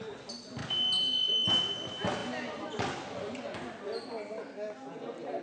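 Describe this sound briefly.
Basketball game in a gym: the ball bouncing amid players' and spectators' voices.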